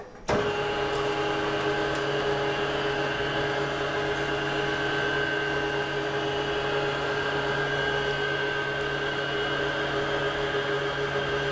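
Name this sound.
electric motor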